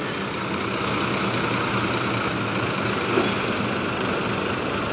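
Diesel engine of a Scania K410 double-decker coach running steadily at low revs as the bus waits to depart.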